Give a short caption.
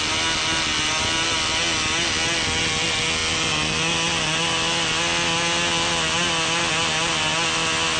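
1952 Cox Space Bug .049 two-stroke glow engine running on a test stand with a 6-3 propeller, a steady high buzz at around 13,000 RPM. It is run rich, four-stroking, so the note wavers slightly.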